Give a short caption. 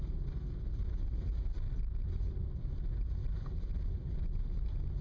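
A Honda Fit driving through deep snow ruts, heard from inside the cabin: a steady low rumble of engine and tyres.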